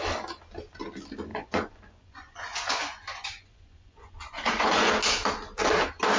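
Cardboard game box and its packaging being handled: several separate bursts of rustling and scraping, with short quiet gaps between them.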